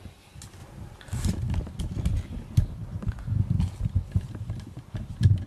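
Muffled, uneven low rumbling and rubbing as a cat's fur presses against the camera microphone, starting about a second in.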